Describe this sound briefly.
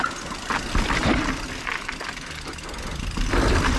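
Mountain bike rolling over a wet, rocky trail.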